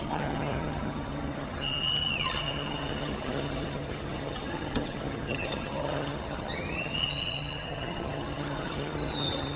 St. Gallen (CH), main station, hall
recorded june 16, 2008. - project: "hasenbrot - a private sound diary"